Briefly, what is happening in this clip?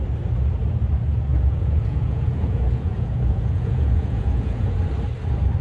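Steady engine and road rumble heard from inside a jeep driving slowly along a village street.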